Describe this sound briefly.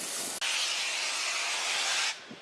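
LNER K4 steam locomotive No. 61994 hissing loudly as steam blows from its cylinder drain cocks.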